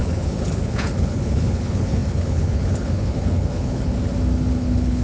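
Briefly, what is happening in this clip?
Engine drone and road noise of a moving vehicle heard from inside it, steady and low.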